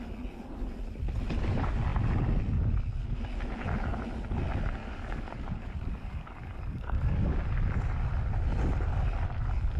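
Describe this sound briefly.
Wind buffeting the microphone of a camera on a mountain bike rolling downhill, mixed with the tyres crunching over gravel and the bike rattling over bumps.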